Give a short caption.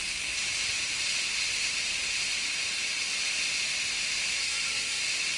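Steady rush of a small waterfall pouring into a rock pool.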